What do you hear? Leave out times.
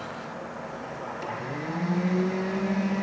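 Steady motor whine at the Il-14T's left engine.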